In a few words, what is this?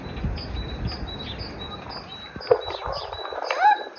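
puppy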